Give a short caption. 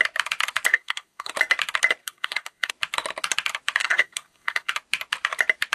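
Fast typing on a 60% mechanical keyboard with stock Tecsee Purple Panda tactile switches and SA-profile keycaps: a dense, quick run of key clicks and bottom-outs.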